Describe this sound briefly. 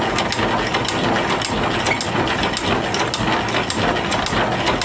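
Antique hand-cranked post drill boring a hole in a mild-steel hinge: its gears and feed ratchet run with a steady fast clicking as the crank turns.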